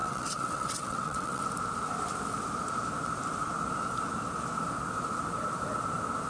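Chorus of Brood II periodical cicadas (Magicicada): a dense, steady drone held on one pitch without a break.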